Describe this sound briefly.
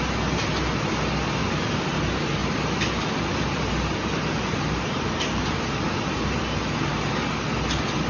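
Steady running noise of flatbread bakery machinery: the oven and its rotating steel bread turntable.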